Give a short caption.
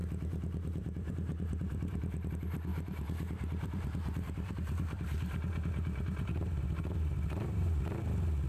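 Kawasaki ER-6f's parallel-twin engine running through an aftermarket F2Racing full-system exhaust, idling steadily.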